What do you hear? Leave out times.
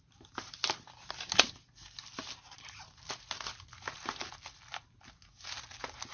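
Plastic shrink wrap on a CD case being slit with a knife and torn open.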